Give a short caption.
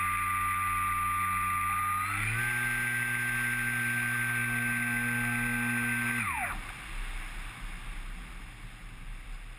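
Kyosho Stratus 2000 radio-controlled model plane, heard from its onboard camera.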